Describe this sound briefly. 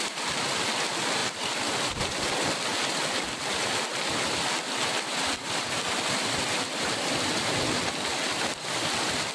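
Small hail and heavy rain pelting a wooden deck and railing: a dense, steady hiss with many sharp ticks of hailstones striking all through.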